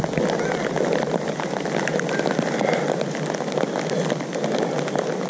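Light rain pattering, with scattered drops ticking irregularly close by.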